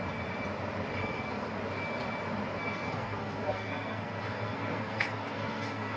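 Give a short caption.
Cars and SUVs passing on a mountain road: a steady mix of engine and tyre noise, with a faint high note repeating in short dashes behind it.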